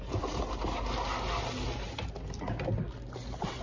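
Cardboard headphone box being opened and its paper and plastic packing pulled out: scraping and rustling with a few short knocks.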